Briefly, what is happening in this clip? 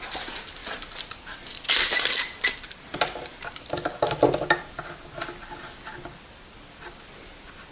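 Scattered light clicks and knocks of metal F-clamps being handled and set on a clamped plywood panel.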